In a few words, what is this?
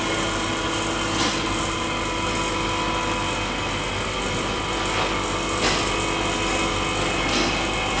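vacuum pump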